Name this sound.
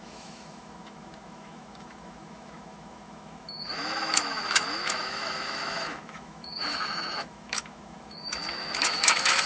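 marble lift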